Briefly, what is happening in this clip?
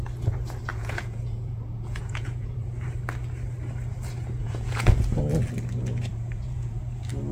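A cat tussling with a plush duck toy on bedding: scattered soft rustles and light knocks.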